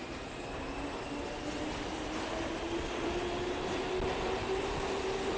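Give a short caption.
Toei 10-000 series subway train pulling out of an underground station.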